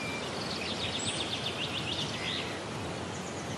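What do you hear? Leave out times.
Small birds chirping and trilling in short, scattered calls over a faint, steady outdoor hiss.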